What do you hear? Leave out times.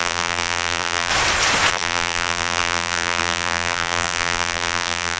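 Steady rain: a dense, even hiss with many scattered sharper drop ticks.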